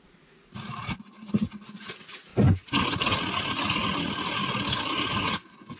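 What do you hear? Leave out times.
Wood being hand-sanded with a block along the shaped edge of a spalted maple drawer front.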